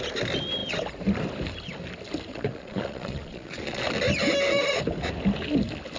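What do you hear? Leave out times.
Water sloshing and splashing around a drift boat as the oars work, with a hooked trout splashing at the surface beside the boat; irregular, with scattered knocks.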